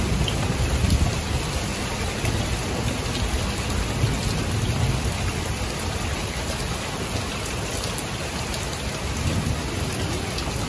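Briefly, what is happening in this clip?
Thunderstorm: steady rain falling, with low rolls of thunder rumbling in and out several times.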